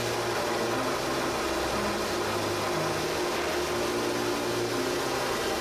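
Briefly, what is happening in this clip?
Circular saw cutting machine running and sawing through a metal angle bracket.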